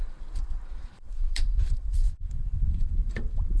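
A plastic cable tie snipped with side cutters: one sharp snap about one and a half seconds in, with a few lighter clicks around it, over a steady low rumble.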